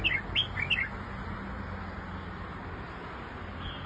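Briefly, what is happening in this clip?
Red-whiskered bulbul singing.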